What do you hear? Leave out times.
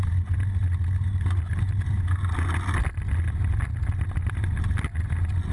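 Bicycle ride heard through a frame-mounted GoPro in its housing: a steady low drone of wind buffeting and road vibration, with scattered knocks and rattles from bumps in the road.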